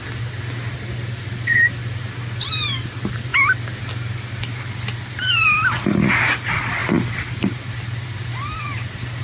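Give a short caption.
Almost four-week-old Persian kittens mewing.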